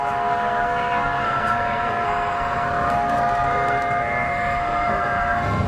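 An approaching NYC Subway train gives a long, steady multi-tone squeal that holds one pitch and stops about five and a half seconds in. A low rumble takes over near the end.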